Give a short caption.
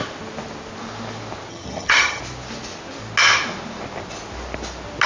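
Metal spoon pressing and scraping a crumbly oat topping in a glass baking dish.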